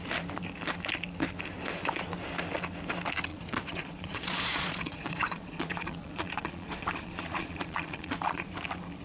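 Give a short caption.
Close-up chewing of a crispy breaded fried chicken burger: a run of short crackling crunches.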